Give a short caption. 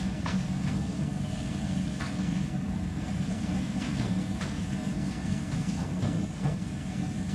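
Steady low roar of a commercial kitchen's gas wok burners and extraction hood, with scattered clicks and knocks of metal utensils on steel woks.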